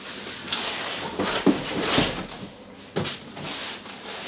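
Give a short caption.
Large cardboard boxes scraping and rubbing against each other as an outer shipping carton is worked up and off an inner product box, in irregular rustles and drags with occasional sharp knocks.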